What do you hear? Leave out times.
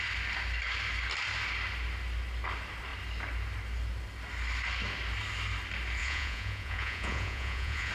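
Ice hockey being played in an indoor rink: skate blades scraping the ice and scattered sharp clacks of sticks and puck.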